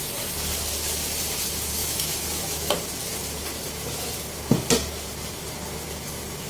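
Steady hiss from a gas stove burner under a hot, empty nonstick frying pan. There is a sharp knock about three seconds in and two louder knocks close together near five seconds, as cookware is knocked against the stove.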